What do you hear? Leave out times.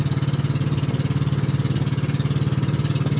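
Engine of a motorised outrigger boat (bangka) running at a steady cruising speed: a constant low drone with a steady hiss above it.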